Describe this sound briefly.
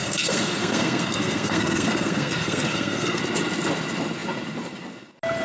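Electric commuter train running past close by, wheels clacking over rail joints, with a steady whine.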